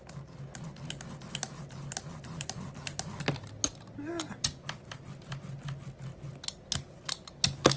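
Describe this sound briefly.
Paint being worked over a plastic stencil on a gel printing plate.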